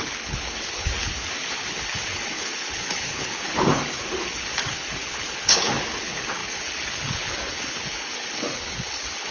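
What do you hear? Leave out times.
Meat and an egg sizzling in a frying pan over a portable gas stove: a steady frying hiss, broken by a few sharp clinks of metal utensils against the pan.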